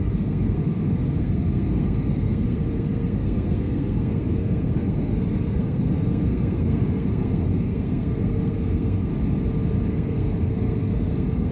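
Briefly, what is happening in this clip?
Steady cabin noise of an Airbus A320-200 descending on approach: rushing airflow and jet engine noise heard from a window seat, with a steady hum running through it.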